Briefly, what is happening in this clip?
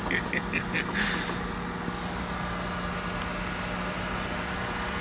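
Boom crane truck's engine running steadily with an even, droning hum, powering the crane.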